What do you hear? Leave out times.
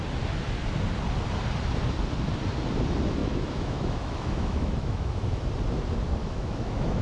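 Rushing airflow over a wingsuit pilot's helmet-mounted camera in flight: a loud, steady roar of wind on the microphone.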